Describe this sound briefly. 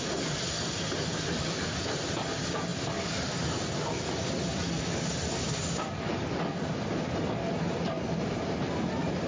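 Steady rumble and clatter of a heritage railway coach's wheels running over the track, heard through an open carriage window.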